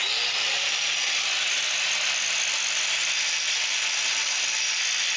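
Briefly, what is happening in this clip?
Power tool working sheet steel.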